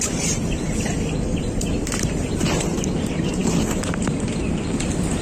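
Outdoor mangrove forest ambience: a steady background hiss with scattered short clicks and a few faint, brief chirps.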